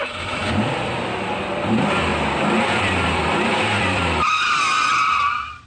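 A vehicle engine accelerating, its pitch rising again and again like gear changes. A higher wavering tone takes over near the end, then the sound cuts off.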